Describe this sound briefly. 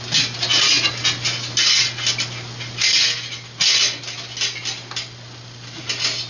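Stainless-steel pinwheel blades clinking and rattling as the pinwheel is handled and its shaft is fitted into a wooden support, in a string of sharp metallic clinks with a few lighter ones later on.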